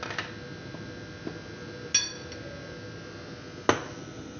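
Steel spoon clinking against a glass mixing bowl while stirring flour: a few light clicks, one ringing clink about two seconds in, and a sharp tap near the end.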